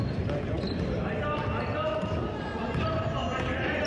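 Basketball game on a hardwood gym court: a ball being dribbled and sneakers thudding on the floor, under indistinct voices of players and spectators.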